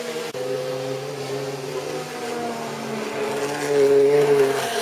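Model train locomotive running on the layout: a steady motor hum with several held tones, with a brief break about half a second in, growing louder about four seconds in as the engine comes out of the tunnel.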